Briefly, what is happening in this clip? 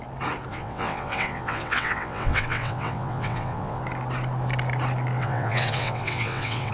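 Aerosol spray can of grey primer hissing.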